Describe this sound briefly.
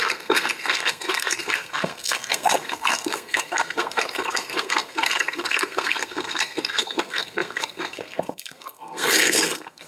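Close-miked eating of spicy ramen noodles in broth: continuous wet chewing and mouth clicks.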